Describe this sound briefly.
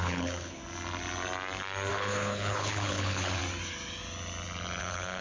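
Align T-Rex 500X electric RC helicopter in flight: a low rotor drone under a thin high whine, swelling loud as it passes close and fading as it moves off, with sweeping shifts in pitch on each pass.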